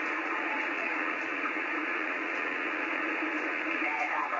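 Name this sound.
radio receiver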